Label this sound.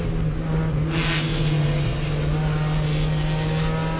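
car engine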